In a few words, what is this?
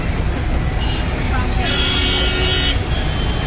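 car horn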